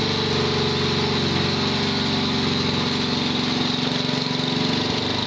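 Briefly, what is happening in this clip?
6 HP Tecumseh H-60 single-cylinder engine of a Wheel Horse garden tractor running steadily as it drives a snowthrower.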